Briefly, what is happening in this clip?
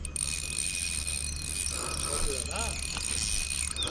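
Fishing reel ratcheting faintly as a big trout pulls against the line, over a steady background hiss.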